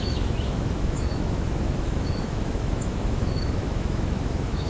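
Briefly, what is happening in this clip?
Steady low hiss and rumble from a camera trap's microphone.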